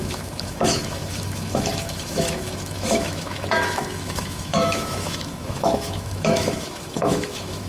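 Wooden spatula stirring chicken and sliced carrots in a metal wok, knocking and scraping against the pan about once a second over a faint sizzle of the simmering sauce.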